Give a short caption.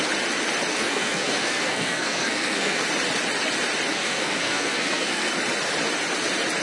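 River water rushing steadily over stones: an even, unbroken rush.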